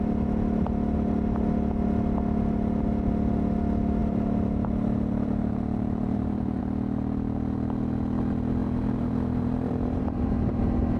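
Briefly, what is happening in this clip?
Honda Africa Twin 1100 DCT's parallel-twin engine running steadily at motorway cruising speed.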